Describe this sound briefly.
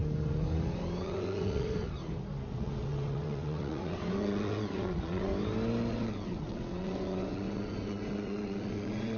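Big mega-truck engines revved hard again and again.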